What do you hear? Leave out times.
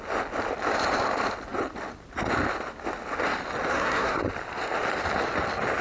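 Footsteps of someone walking, a steady run of short strides.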